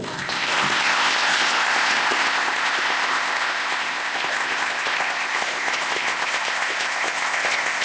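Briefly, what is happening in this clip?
Large audience applauding.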